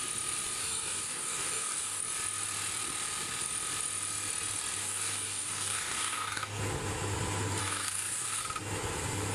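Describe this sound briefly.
Soosan STD14E top-hammer drill rig drilling rock, its hydraulic TD45 drifter hammering rapidly on the drill steel over the running engine.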